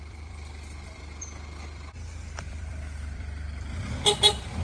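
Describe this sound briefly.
Off-road vehicle's engine running as a low steady hum.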